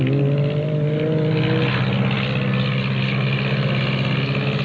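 Steady engine drone, its pitch wavering up and down over the first two seconds, then running evenly with a rougher edge: a light single-engine propeller plane flying low overhead.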